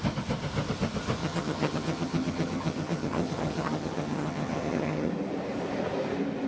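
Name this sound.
steam train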